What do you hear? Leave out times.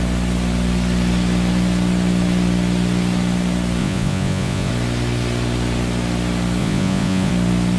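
Loud, steady electrical hum with many evenly spaced pitches under a constant hiss, the kind of noise carried on an old videotape's sound track.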